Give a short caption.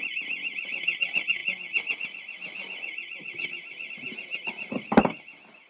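House burglar alarm sounding continuously: a loud, high-pitched, rapidly pulsing tone.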